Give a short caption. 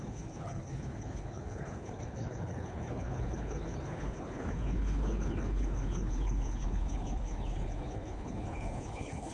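Evening outdoor ambience.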